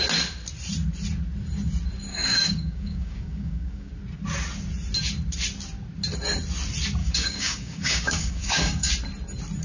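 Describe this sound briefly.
Indian street dog tussling with a jute sack on a hard floor: scattered knocks and scuffles.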